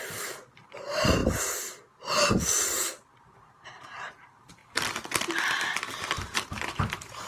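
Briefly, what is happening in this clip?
A boy's pained reactions to the burn of spicy hot Cheetos: sharp, hissing breaths, gasps and a short falling whine.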